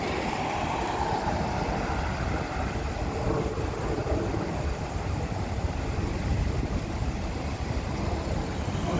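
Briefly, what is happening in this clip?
Road traffic noise.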